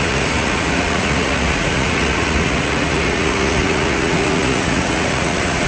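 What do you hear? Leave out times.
Steady background noise of a factory hall: an even hiss with a faint steady hum running under it.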